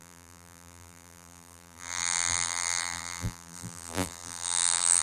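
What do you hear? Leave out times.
Two long hissing breaths close to the microphone.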